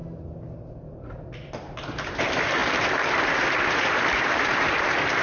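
A short hush with a few scattered claps, then the audience breaks into full, steady applause about two seconds in.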